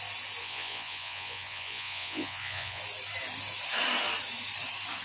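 Gas blowtorch burning with a steady hiss over a low hum, swelling briefly about three and a half seconds in.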